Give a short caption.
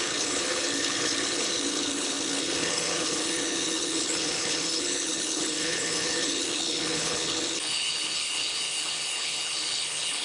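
Bosch angle grinder with an 80-grit disc grinding rust pitting off a steel Plumb axe head.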